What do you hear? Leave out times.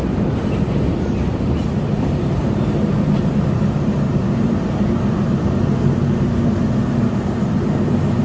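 Diesel passenger train running along the track, heard from beside a moving carriage: a steady rumble of engine and wheels on rail with a low hum.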